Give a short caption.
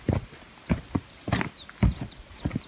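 Hiking footsteps on a rocky dirt trail: faint, irregular crunches and scuffs on rock, grit and dry leaves, with a few duller thumps along the way.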